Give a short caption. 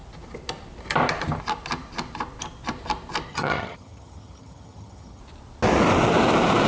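Hand work on metal parts: clicks and a run of scraping and rubbing strokes.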